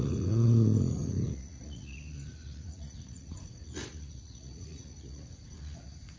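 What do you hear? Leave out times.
Tomcat growling.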